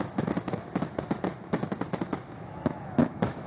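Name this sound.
fireworks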